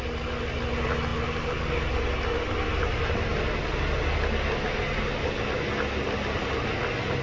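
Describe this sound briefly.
Steady electric hum of a flood coolant setup running, from the disc oil skimmer's small motor and the coolant pump, with coolant trickling.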